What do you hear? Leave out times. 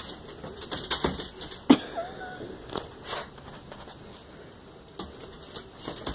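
Dogs' claws clicking and scuffling on a concrete floor in bursts as an old English sheepdog tussles with a small dog.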